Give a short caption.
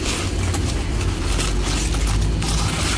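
White wrapping paper rustling and crinkling in irregular crackles as a quartz cluster is unwrapped and lifted out of a box.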